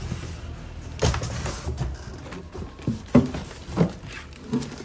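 Cardboard box flaps and plastic wrapping being handled during unpacking: scattered rustles and knocks, the loudest about three and a half seconds in.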